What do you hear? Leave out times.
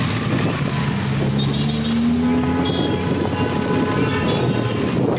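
Busy road traffic with vehicle horns honking again and again, and engine notes rising and falling.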